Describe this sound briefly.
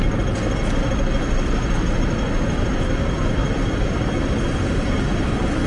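City street ambience: a steady low rumble of traffic and street noise heard while walking along a busy pavement.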